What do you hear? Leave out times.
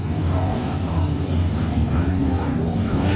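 Engines of small stock-class derby cars revving up and down over and over as the cars push and ram in the arena, with crowd voices throughout.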